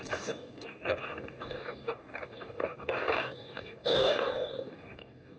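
Irregular crinkling and crunching close to the microphone, with a louder rustle about four seconds in.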